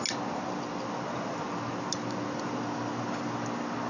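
Titanium lock bar of a Todd Begg Bodega framelock folding knife clicking as it is worked to show its over-travel stop: one sharp click about a quarter second in, then a much fainter click about two seconds later, over a low steady hum.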